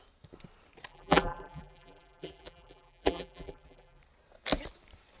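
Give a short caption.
A large cardboard box being opened and handled.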